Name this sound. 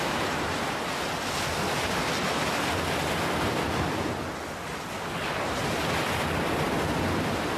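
ocean waves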